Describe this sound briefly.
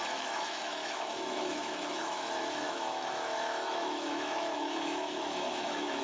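1970 International pickup's engine running hard under load as the truck pushes through a deep mud bog, its pitch wavering a little.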